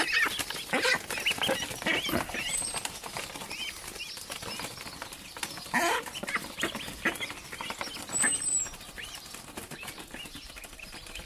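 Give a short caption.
A flock of ducklings and an adult duck feeding on poultry pellets.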